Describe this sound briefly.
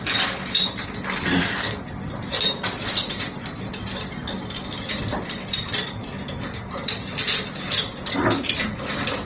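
Metal clamps and their fasteners being handled and fitted to an air-conditioner's mounting stand: irregular sharp metallic clicks and clinks.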